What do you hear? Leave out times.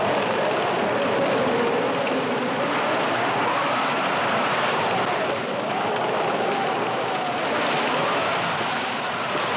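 Storm wind howling.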